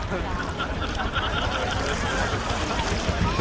Rheinboulevard, Deutz, Köln - evening ambience at river Rhein
not yet finished Rheinboulevard, a large terrace alongside river Rhein, between Deutzer and Hohenzollern bridge. People enjoying sunset
(Sony PCM D50, Primo EM172)